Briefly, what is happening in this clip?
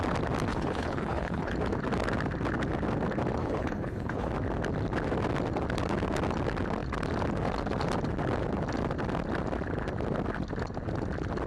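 Wind buffeting the microphone of an action camera on a mountain bike riding down a gravel dirt track, mixed with the rattle and jolts of the bike over loose stones.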